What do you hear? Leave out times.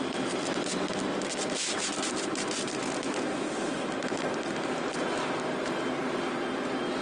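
Car driving, heard from inside the cabin: a steady engine and tyre hum with frequent short clicks and rattles scattered through it.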